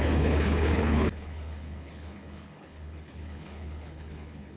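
Garib Rath Express passenger coaches rolling past along the platform as the train pulls out, a loud steady rumble. About a second in it cuts off abruptly, leaving a much quieter low hum as the train moves away.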